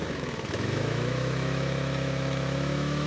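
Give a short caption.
Hayter 41 lawnmower's small petrol engine running.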